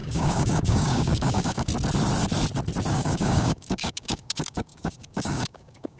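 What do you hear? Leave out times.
Airbrush spraying paint onto a mask.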